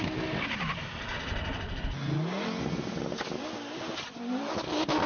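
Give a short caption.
Turbocharged Audi quattro engines revving hard, the engine note climbing and falling again and again as the cars accelerate and shift, with abrupt cuts between cars.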